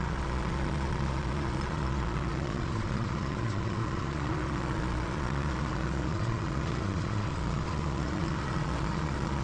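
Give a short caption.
Heavy farm machinery's diesel engine running steadily at a constant pitch.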